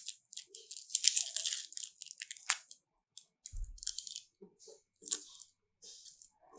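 Dry, papery onion skin crackling and tearing in many short bursts as it is pulled and pared off the bulb with a knife. There is a single dull thump about four seconds in.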